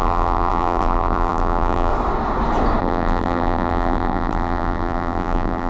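A steady, dense low rumble with no clear pitch, with a few faint ticks scattered over it.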